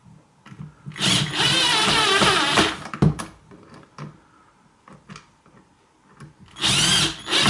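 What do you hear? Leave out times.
Small cordless electric screwdriver running in about five short bursts.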